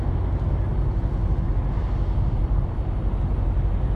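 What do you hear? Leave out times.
Steady rumble and hiss of highway traffic, a continuous wash of passing vehicles that does not break.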